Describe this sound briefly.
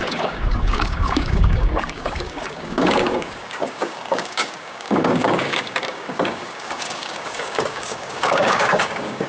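Canoe being paddled.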